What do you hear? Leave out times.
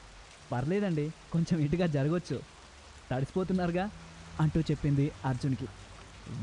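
A voice narrating in Telugu in short phrases with brief pauses, over a steady, even hiss that sounds like rain.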